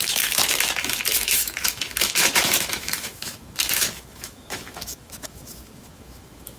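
Kaldheim Magic: The Gathering booster pack wrapper being torn open and crinkled by hand: a quick run of rustles over the first four seconds, dying away by about five seconds in.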